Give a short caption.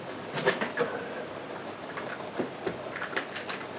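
A plastic energy-saving power board and its cord being handled and set down.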